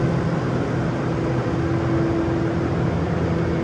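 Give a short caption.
New Holland T7.270 tractor's six-cylinder diesel engine idling steadily.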